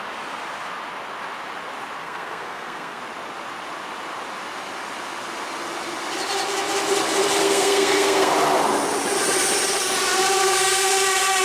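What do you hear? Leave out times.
Koleje Dolnośląskie SA134 (Pesa 218M) diesel railcar running into the station.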